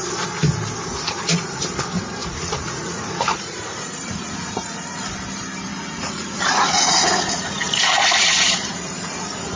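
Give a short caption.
Water sloshing and dripping as a rag is dipped and wrung in a bucket and rubbed over a tiled floor.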